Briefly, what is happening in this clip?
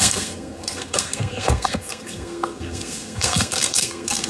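Crinkling and rustling from something handled close to the microphone, coming in irregular bursts with many scattered clicks.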